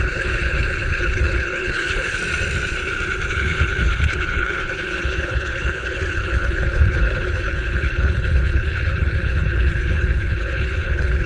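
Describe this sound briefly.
Drift trike rolling fast downhill on asphalt.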